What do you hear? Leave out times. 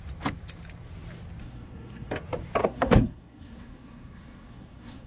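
Clicks, knocks and rustling as someone climbs out of a car through the open driver's door.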